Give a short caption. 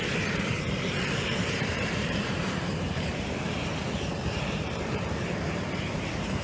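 Propane heat torch and asphalt mixer burner running with a loud, steady rushing hiss over a low engine drone.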